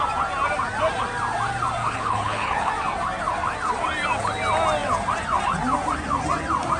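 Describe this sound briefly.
Police van siren sounding over a noisy crowd.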